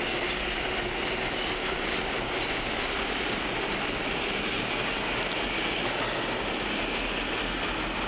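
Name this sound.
subway train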